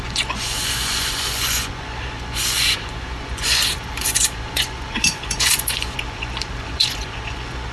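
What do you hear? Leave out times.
Instant ramen noodles being slurped off a fork in a few short hissing draws, with wet chewing and small lip-smacking clicks in between.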